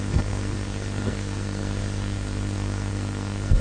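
Steady electrical hum with hiss in the recording, with a few faint short sounds, the clearest just before the end.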